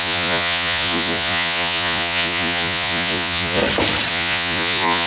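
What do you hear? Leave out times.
Oil sizzling steadily in a kadai as boiled jackfruit and potato pieces fry with onions, with a few sharp clicks of metal against the pan.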